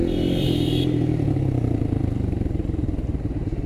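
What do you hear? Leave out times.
Motorcycle engine running as the bike is ridden at low speed.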